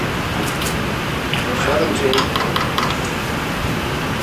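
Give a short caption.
Snooker cue tip striking the cue ball.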